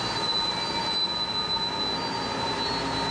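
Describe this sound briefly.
DMG Mori DMU-210P 5-axis machining center running while it machines a part: a steady mechanical hum with high-pitched whines held over it.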